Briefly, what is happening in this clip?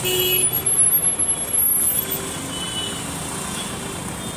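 Road traffic: vehicle engines running and passing, with several short horn honks scattered through.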